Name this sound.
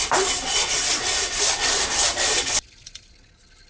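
sandpaper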